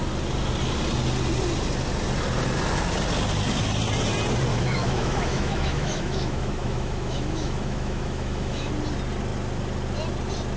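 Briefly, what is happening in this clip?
Vehicle engines idling steadily.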